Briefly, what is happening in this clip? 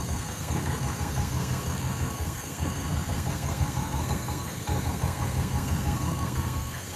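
CNC pattern hole punching machine punching shoe-upper material: a rapid, continuous clatter of punch strokes with a steady hiss, keeping up an even rhythm.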